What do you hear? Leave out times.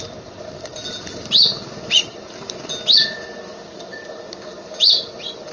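Small songbirds at a feeder.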